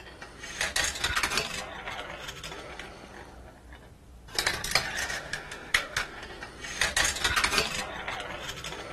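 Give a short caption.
A marble rolling down a GraviTrax plastic marble run, rattling along the rails and clicking over the track pieces.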